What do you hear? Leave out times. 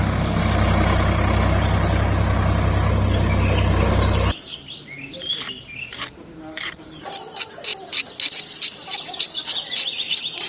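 Birds chirping over light scraping and clicking.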